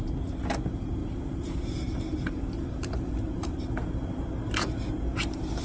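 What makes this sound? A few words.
heat gun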